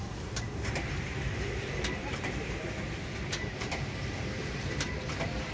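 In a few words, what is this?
knitting machine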